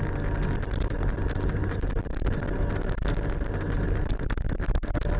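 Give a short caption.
Snowmobile engine running loudly and steadily as the sled travels along the trail, heard from on board, its pitch shifting a little with the throttle.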